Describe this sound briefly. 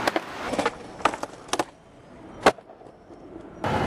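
Skateboard sounds from several short clips cut together: polyurethane wheels rolling on concrete, broken by several sharp clacks of the board popping and landing. The sound changes abruptly at each cut.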